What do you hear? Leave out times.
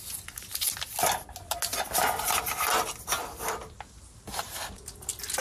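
Water splashing and dripping.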